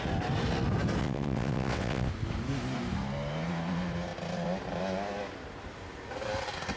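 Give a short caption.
Motocross bike engines revving up and down, the pitch climbing and dropping again and again as the bikes ride through the gears.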